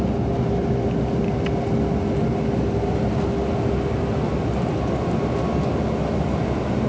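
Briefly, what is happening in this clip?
Steady engine and road drone of a coach bus cruising at highway speed, heard inside the passenger cabin.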